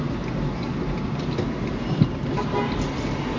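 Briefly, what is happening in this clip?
Steady road and traffic noise from a car driving on city streets.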